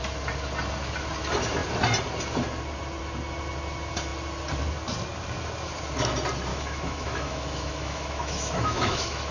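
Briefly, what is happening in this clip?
Doosan hydraulic excavator's diesel engine running steadily as it works. About ten sharp metal clanks are scattered through it as the bucket strikes and drags scrap iron.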